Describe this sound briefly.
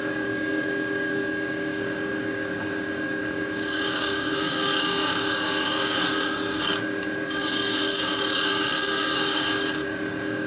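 Wood lathe running with a steady motor whine while a gouge cuts the spinning wooden blank with a scraping hiss.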